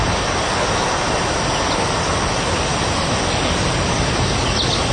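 Outdoor ambience in a pause between sentences: a steady hiss, with faint short high chirps near the end.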